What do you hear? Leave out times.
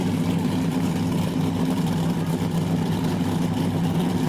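Powerboat engine running with a steady low drone.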